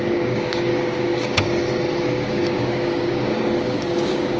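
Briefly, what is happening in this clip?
Steady running hum of a MOPA fiber laser marking machine, two held tones over a noise of fans.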